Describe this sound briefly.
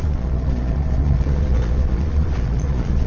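Scania N230UD double-decker bus on the move, heard from inside the lower deck: the five-cylinder diesel engine and the road noise make a steady low rumble, with scattered rattles and clicks from the body and fittings.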